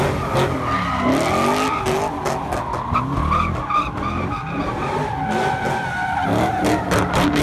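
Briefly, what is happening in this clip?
A car spinning donuts: the engine revs hard, rising and falling over and over, while the rear tyres squeal and skid against the pavement.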